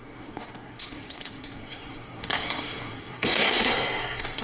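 Steel concrete wall-forming hardware being handled on the form: a few light metal clicks, then a louder metallic clatter with a short ringing about three and a half seconds in.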